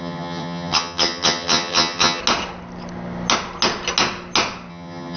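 Hammer striking a hot chisel to finish cutting through hot steel clamped in a bench vise, splitting off a piece. The blows come in a quick run of about seven, roughly four a second, then a short pause and four more.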